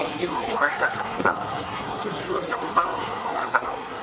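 Election campaign speech over a loudspeaker, with a steady hum of city street noise under it.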